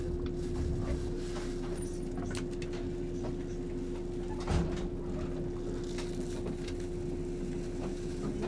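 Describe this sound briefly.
Steady hum of a stopped electric train at the platform.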